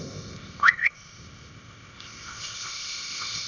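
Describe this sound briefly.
A person whistling: three quick rising whistles.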